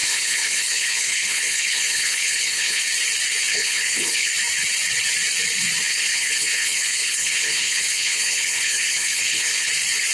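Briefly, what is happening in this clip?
Hot oil sizzling steadily around a whole chicken deep-frying in a pot: a dense, even hiss.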